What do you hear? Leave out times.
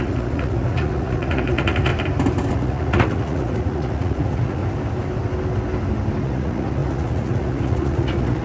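Steady low rumble of a moving Amtrak passenger train, heard from inside the rear car with the recorder pressed against the back window, with occasional faint clicks.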